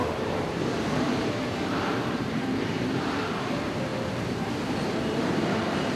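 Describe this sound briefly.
Many motorcycles riding slowly past in a column, their engines running together at low revs in a steady mix of engine sound.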